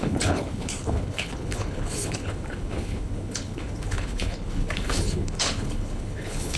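Wet chewing and mouth sounds of people eating salad with their hands: irregular smacks and clicks.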